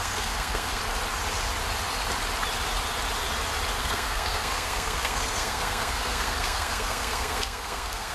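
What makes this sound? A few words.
rain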